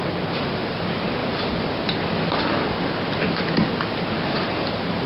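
A few faint, sharp clicks over low room hiss, the loudest nearly four seconds in: fly-tying scissors snipping off the tying thread after the whip finish on the head of a small nymph.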